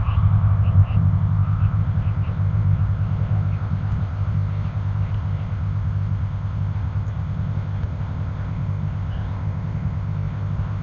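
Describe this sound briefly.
An engine running steadily in the distance, a low, even drone that does not change, with a few faint high chirps over it.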